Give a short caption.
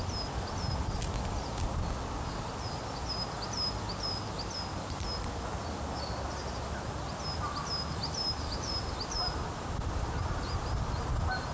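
A bird calling in quick series of short, high chirps, about five to eight notes at a time, repeated many times over a steady low rumble.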